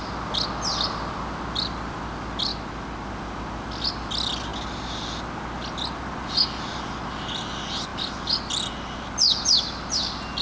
Tech Note : Sony PCM-M10 internal microphones.